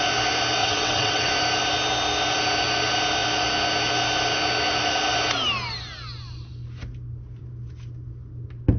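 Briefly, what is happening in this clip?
Heat gun running steadily, its fan and element heating a solder seal sleeve on a twisted wire joint so the sleeve shrinks and the solder bead melts.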